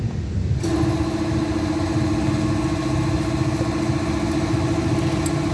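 A motor running steadily with a low rumble. About a second in, a steady mid-pitched hum joins it and holds.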